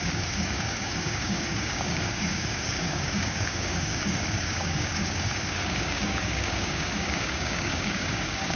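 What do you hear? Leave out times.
Fountain jets splashing steadily into a stone basin, a continuous hiss of falling water, with a low traffic rumble underneath.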